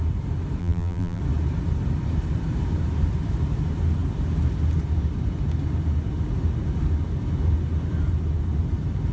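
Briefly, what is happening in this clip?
Steady low rumble of an airliner's cabin during its descent to land: engine and airflow noise heard from inside the cabin.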